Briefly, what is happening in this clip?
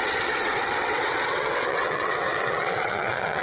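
BAE Hawk jets of the Red Arrows flying past in formation: a steady rushing jet noise whose tone sweeps slowly down and back up as they pass.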